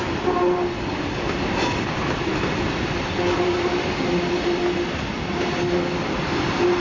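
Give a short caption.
Freight cars of a long, slow-moving Norfolk Southern train rolling round a curve, wheels squealing on the rails over the steady rumble and clatter of the wheels.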